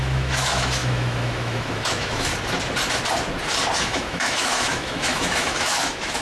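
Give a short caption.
Metal tools and parts clinking and clattering as they are handled, in a run of sharp, irregular clinks.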